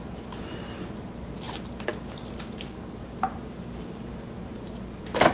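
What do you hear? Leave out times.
Plastic ravioli bag crinkling while being handled, in two bursts, the first longer, with a few light clicks of pasta and hands against a glass baking dish in between.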